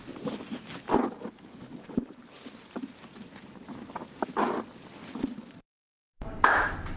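Irregular rustling of leaves and soft knocks, about once a second, from hand-picking yellow squash and dropping them into a bucket. Near the end the sound cuts out for half a second, then a single louder thud.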